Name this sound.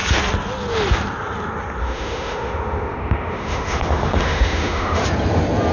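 footsteps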